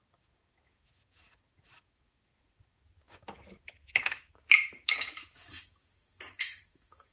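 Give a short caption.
Hands rubbing and pressing a glued paper template onto a wooden blank: paper rustling and scraping.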